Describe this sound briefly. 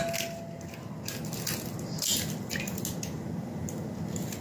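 Eggs cracked against the rim of a glass mixing bowl.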